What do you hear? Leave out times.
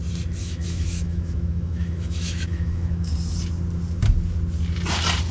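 Scraping and knocking of hands-on work, short and scattered.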